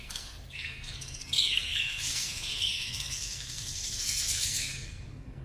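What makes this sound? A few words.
budgerigar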